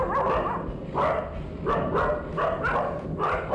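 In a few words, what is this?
dog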